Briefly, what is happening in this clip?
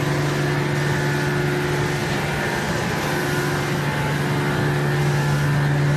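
V-fold tissue folding machine running at production speed: a steady mechanical hum with several held motor tones.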